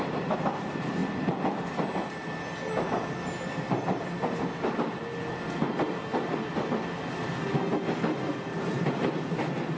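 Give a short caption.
Nishitetsu Amagi Line electric train running at speed, heard from inside the carriage: a steady rumble of wheels on the rails with irregular clicks and a thin, constant whine.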